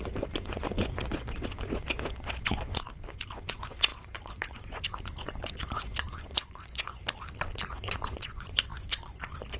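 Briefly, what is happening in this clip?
Close-miked chewing and crunching of crisp, syrupy jalebi, with frequent sharp crackles and clicks over a steady low hum.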